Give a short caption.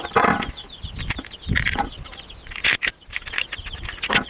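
Domestic fowl clucking.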